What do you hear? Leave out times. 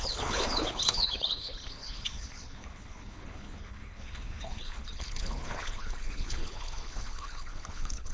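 Trout stream water running with a steady low rumble.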